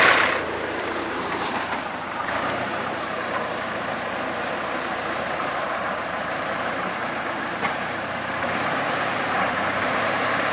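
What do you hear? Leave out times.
Tractor diesel engine idling steadily, loud and close.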